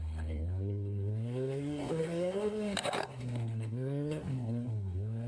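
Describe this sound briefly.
A demo-cross car's engine, heard from inside the stripped cabin, revving up and dropping back again and again as it is driven hard around the dirt track.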